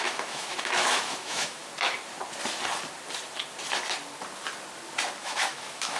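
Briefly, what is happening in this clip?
Hands rustling and crinkling clear plastic bags and papers while stuffing them into a fabric diaper-bag pocket, in short irregular bursts.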